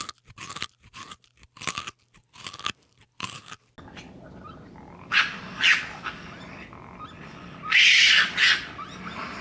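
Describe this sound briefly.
A string of animal sounds.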